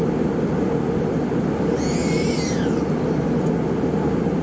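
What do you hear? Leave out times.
Steady cabin noise of a jet airliner in flight: the even drone of engines and rushing air heard from a window seat.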